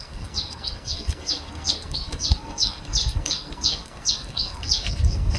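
A small bird chirping over and over, short high falling chirps about three or four a second, over a low rumble.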